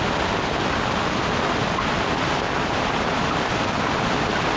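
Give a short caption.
Steady rushing of a muddy river in flood, mixed with heavy rain pattering on an umbrella overhead.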